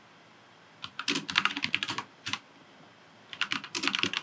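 Computer keyboard typing in two quick runs of keystrokes, the first starting about a second in and the second in the last second or so.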